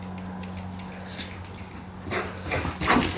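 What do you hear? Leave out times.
Black Labrador retriever barking.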